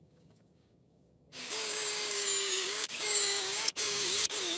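Power drill boring pilot holes into a treated 6x6 wood post. It starts about a second in and runs in a few stretches with brief stops between them, its pitch sagging as the bit bites near the end.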